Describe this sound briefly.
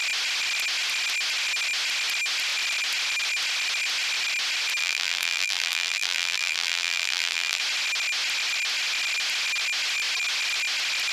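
Radio receiver static from a satellite downlink on the 70 cm band: steady hiss with a steady high beat tone from the satellite's carrier.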